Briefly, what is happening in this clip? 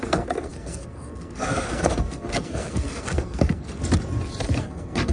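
Cardboard and framed pictures being pulled out and shifted by gloved hands: irregular rustling and scraping with light knocks.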